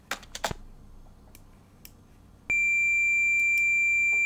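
Two soft clicks, then, a little over halfway through, a steady, extremely high-pitched beep starts abruptly and holds. The beep comes from the ZX Spectrum's one-bit beeper speaker, emulated, with the speaker bit toggled by a very short delay loop (300) to give a square-wave tone.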